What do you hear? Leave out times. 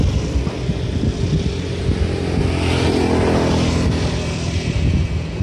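A motor vehicle passes close by.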